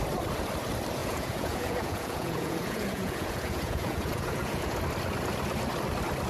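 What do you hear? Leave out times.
Shallow floodwater running steadily across a dirt road, a continuous stream-like rush of water.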